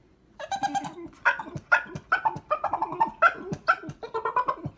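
Pit bull-type dog 'talking': a long run of short, pitched yowls and grumbles in quick succession, starting about half a second in.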